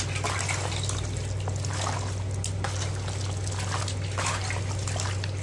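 Wet squelching and squishing of a bare hand kneading raw chicken pieces in a spice-paste marinade in a bowl, in short irregular bursts over a steady low hum.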